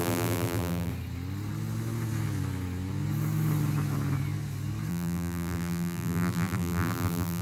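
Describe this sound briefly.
Waterfall.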